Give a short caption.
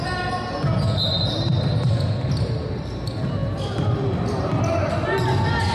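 Basketball game in a gymnasium: a ball bouncing on the hardwood court among echoing voices of players and spectators.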